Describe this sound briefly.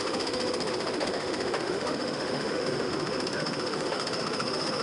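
Class 20 diesel locomotive D8188's English Electric 8SVT turbocharged V8 working under power, a loud, steady hammering clatter.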